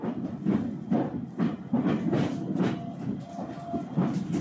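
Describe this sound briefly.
Ride noise inside an Ueda Electric Railway electric train running on the Bessho line.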